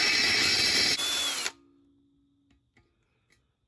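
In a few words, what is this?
power drill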